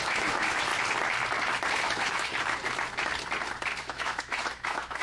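A small group applauding, many hands clapping at once. The clapping thins out to a few separate claps and fades near the end.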